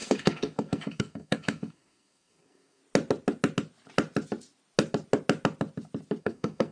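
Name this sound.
ink pad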